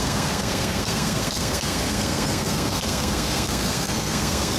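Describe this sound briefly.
Steady rain falling, an even hiss with scattered ticks of single drops.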